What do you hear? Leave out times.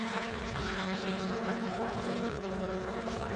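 A pack of saloon race cars passes at racing speed. The engines grow louder as the field approaches.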